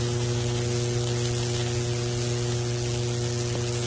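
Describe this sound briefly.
High-voltage electric current arcing through a wooden board as it burns branching Lichtenberg figures into the wood, giving a steady electrical hum with a constant crackling sizzle.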